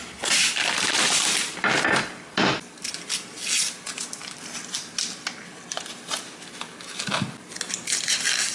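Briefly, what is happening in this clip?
Foil butter wrappers crinkling as pieces of frozen butter are unwrapped and dropped into a glass container, with a few sharp knocks of glassware.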